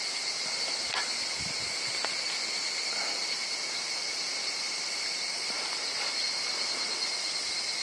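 Steady, high-pitched chorus of insects trilling without a break, with one sharp click about a second in.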